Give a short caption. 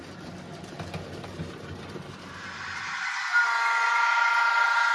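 Model railway train sounds.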